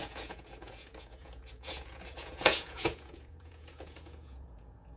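Clear plastic window packaging of a boxed collector's model ship crinkling and clicking as it is turned over in the hands, with two sharper clicks a little past the middle.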